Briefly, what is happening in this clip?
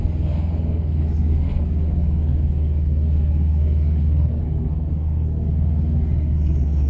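Car engine and road noise heard from inside the cabin: a steady low drone while cruising.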